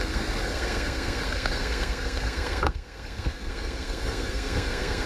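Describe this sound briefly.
Sport motorcycle ridden hard on a race track, heard onboard through heavy wind noise: the engine revs rise and fall through the gears.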